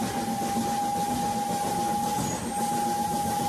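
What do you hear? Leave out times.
Passenger train rolling along, heard from on board as a steady low rumble of wheels and cars.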